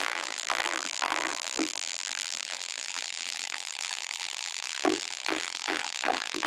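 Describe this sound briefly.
Forest insects (crickets or cicadas) buzzing steadily at a high pitch.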